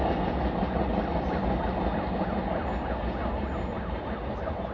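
Train running past on the tracks, its rumble slowly fading as it moves away. From about one and a half seconds in, a faint high tone rises and falls about three times a second behind it.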